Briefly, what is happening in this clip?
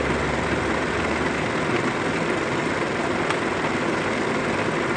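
Heavy diesel tow-truck engine running steadily close by while its cable pulls in a wrecked container truck, with two brief deeper surges in the engine note.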